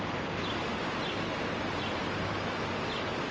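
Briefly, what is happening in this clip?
Outdoor street ambience: a steady rushing noise of wind and distant traffic.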